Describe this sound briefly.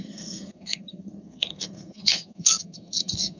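Handling noise as a 35mm film cassette is fitted into a Yashica Mat 124G twin-lens reflex camera.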